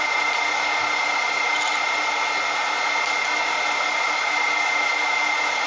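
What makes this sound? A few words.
TIG welder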